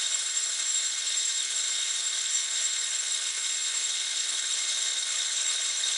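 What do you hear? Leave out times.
Metal lathe starting up.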